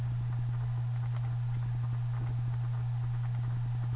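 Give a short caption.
Steady low hum, with a few faint computer-mouse clicks as effect thumbnails are selected.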